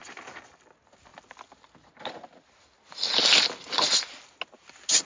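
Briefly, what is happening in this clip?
A 20 kg plastic fertilizer sack is handled: soft shuffling and footsteps on tilled soil.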